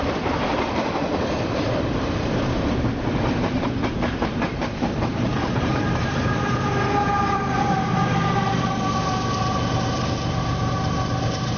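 Double-stack container train passing close by, with the steady rumble and clatter of its well cars' wheels on the rails and a quick run of wheel clicks over a rail joint about four seconds in. From about halfway a high steady whine, falling slightly in pitch, joins in. The low drone of a Union Pacific diesel locomotive at the rear of the train comes in as it passes and moves away.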